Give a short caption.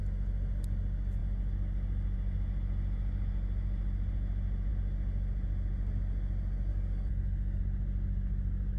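Heavy diesel trucks at a recovery scene.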